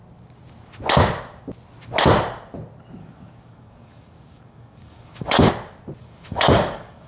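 Five quick whooshes, each starting sharply and falling away in pitch: two about a second apart, then after a pause three more in quick succession.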